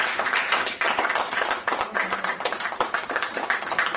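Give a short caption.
Audience applauding.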